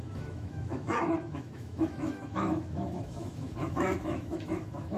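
Corgi barking in a string of short barks, several a second apart, starting about a second in.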